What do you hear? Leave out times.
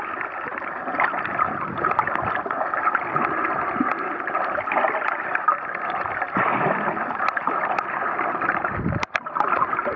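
Water heard underwater through an action camera's waterproof housing: a steady muffled rushing with gurgling, broken by several short low thumps spread through.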